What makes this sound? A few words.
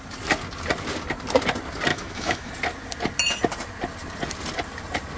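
knocking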